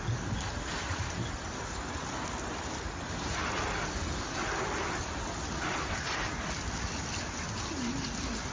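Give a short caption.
Water spraying from a trigger nozzle fed by a 12 V deck wash-down pump and spattering on the side of a car: a steady hiss.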